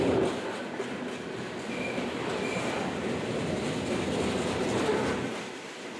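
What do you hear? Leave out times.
Covered hopper cars of a Union Pacific grain train rolling past below, a steady rumble of steel wheels on rail with repeated clicking as the wheels cross rail joints.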